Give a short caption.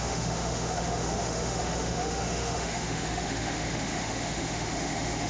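Tractor-powered wheat thresher running steadily: a continuous engine drone under a rushing hiss.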